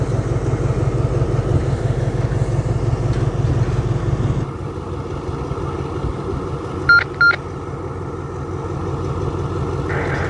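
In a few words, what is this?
engine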